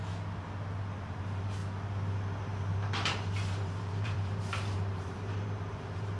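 Spray booth ventilation fans running with a steady low hum. Two brief hisses break in near the middle.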